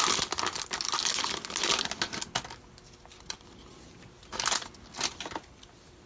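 Foil trading-card pack wrapper crinkling and tearing as it is ripped open, a dense crackle for about three and a half seconds. Then two brief crinkles near the end as the empty wrapper is tossed aside.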